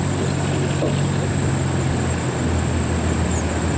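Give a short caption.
Distant single-engine propeller plane's engine droning low during its landing rollout.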